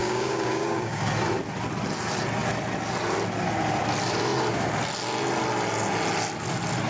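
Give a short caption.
Lifted mud-bog truck's engine revving hard as it churns through a mud pit, its pitch rising and falling again and again over a steady loud drone.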